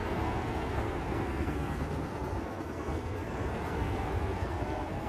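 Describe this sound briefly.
Autorack cars of a CSX freight train rolling past: a steady, continuous rumble of steel wheels on rail, with occasional faint clicks.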